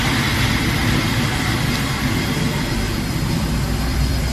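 A steady low rumble with no distinct events.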